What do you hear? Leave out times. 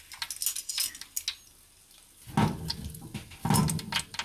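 Metal tongs clinking and clattering against a wire oven rack as roasted pork pieces are lifted out.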